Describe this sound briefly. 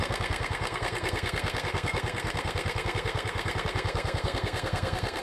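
Royal Enfield Twinspark 350 single-cylinder engine idling steadily just after starting, heard close up at the engine.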